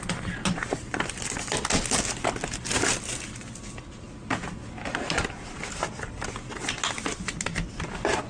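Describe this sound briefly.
Trading-card box being opened with scattered taps and rustles.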